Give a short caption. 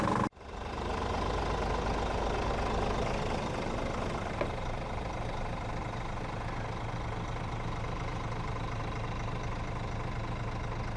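Scania R450 tractor unit's diesel engine idling steadily.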